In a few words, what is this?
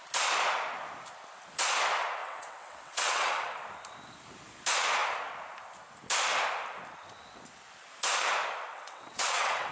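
pistol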